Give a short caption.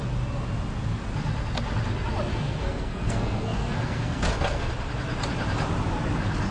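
City street ambience heard from a moving bicycle: a steady low rumble of wind and road noise with car traffic, and voices of people on the street.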